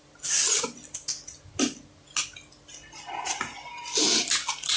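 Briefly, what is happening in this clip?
Close-miked chewing and wet lip-smacking of a person eating rice and fried fish by hand, in many short, irregular clicks and smacks.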